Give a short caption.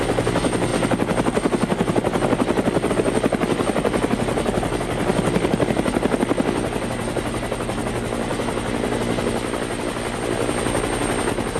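Helicopter running steadily.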